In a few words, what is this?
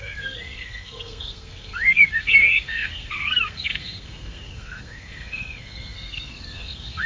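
bird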